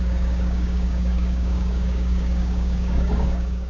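Steady low hum with a few even pitches and a faint hiss, fading out near the end.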